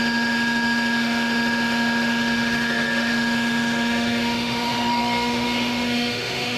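Hydraulic power unit of a vertical rag baler running under load through a pressing stroke: a steady motor-and-pump hum with a strong held tone and fainter higher whines. The main tone stops about six and a half seconds in.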